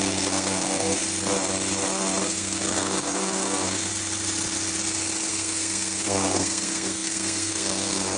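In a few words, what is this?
pressure washer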